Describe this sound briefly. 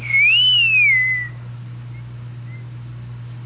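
A young boy whistling short wavering phrases, each a single high note that rises and falls, with pauses between them.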